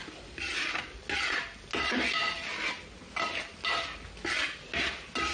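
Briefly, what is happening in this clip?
A metal spoon or spatula stirring food frying in a pan.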